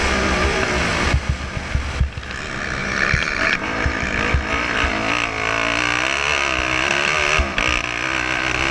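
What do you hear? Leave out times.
Honda CRF450R's single-cylinder four-stroke engine, heard from onboard the bike, revving up and down continuously as it is ridden over rough dirt, with frequent knocks and rattles from the bike over bumps.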